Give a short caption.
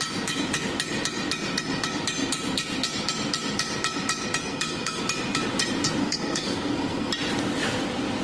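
Hand hammer striking hot sheet steel over an anvil horn, curling it into a cone for a candle cup.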